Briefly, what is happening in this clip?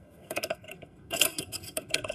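Handling noise of an enamel pot and small metal fittings.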